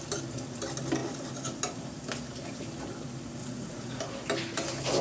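Dal pakoras frying in oil on low heat in an aluminium kadai, a faint steady sizzle. A metal spatula scrapes and clicks against the pan several times as the pakoras are turned over. A brief louder sound comes just before the end.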